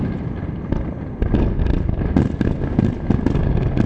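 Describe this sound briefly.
A computer-timed starmine fireworks barrage.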